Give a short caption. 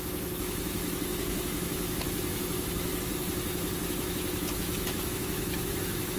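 Steady drone of an idling engine.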